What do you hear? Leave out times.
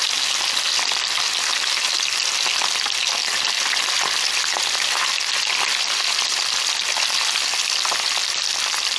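Small spiced paral fish deep-frying in hot coconut oil.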